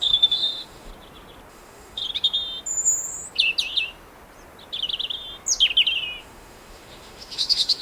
Côtes-d'Armor, France - à pied entre st Brieuc et Paimpol : les oiseaux et la mer
Tréveneuc, France, 8 April 2012, 13:00